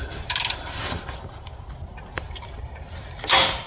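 Ford 3.5 EcoBoost engine being turned over by hand, with faint ticks, then one sharp clack about three and a half seconds in as the passenger-side intake camshaft pops forward inside its cam phaser. The phaser is broken inside, its pins stripped or similar, and this is the source of the engine's start-up clacking.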